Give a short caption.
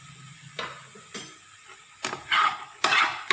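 Metal spatula stirring chopped vegetables and beaten egg in a frying pan over a faint steady sizzle.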